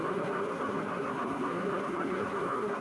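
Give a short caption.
N-scale model trains running on the layout: a steady whir from the motors with fine, rapid clicking from the wheels on the track.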